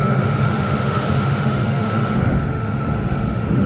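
A steady machine hum, a low drone with a constant high whine over it, unchanging throughout.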